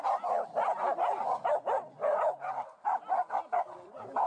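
A pack of hunting dogs barking and yelping in rapid, overlapping barks as they run in chase on a wild boar hunt.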